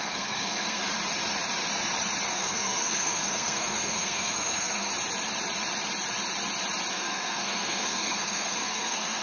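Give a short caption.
Turboprop engine of a PTDI N219, a Pratt & Whitney Canada PT6A, spooling up during start: a loud turbine whine that rises steadily in pitch, several high tones climbing together.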